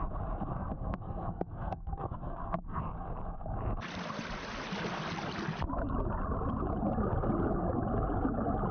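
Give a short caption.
Muffled underwater rumble and water noise picked up by a submerged camera in flowing floodwater.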